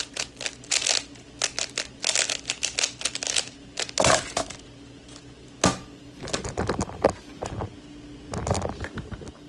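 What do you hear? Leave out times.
Stickerless knockoff YuLong 3x3 speed cube being turned fast through a solve: a quick, uneven run of plastic clicks and clacks from the layers turning.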